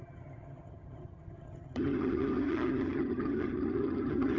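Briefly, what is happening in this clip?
Monster truck engine running, heard over several cuts.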